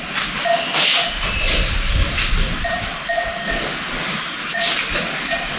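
Bells on grazing cattle clinking now and then: about seven short metallic rings, scattered and unevenly spaced, over a faint background.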